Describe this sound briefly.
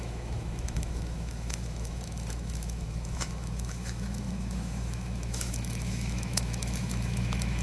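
Small fire of dry twigs crackling, with scattered sharp snaps, over a steady low drone that grows gradually louder.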